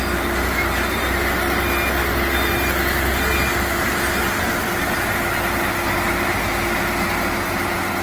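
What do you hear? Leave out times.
A dump truck's reversing alarm beeping over and over as it backs up, over the steady low diesel rumble of a Volvo EC290BLC excavator and the truck.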